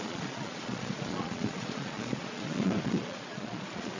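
Small fountain jets splashing into a shallow pool, a steady watery hiss, with wind rumbling on the microphone and swelling about three seconds in.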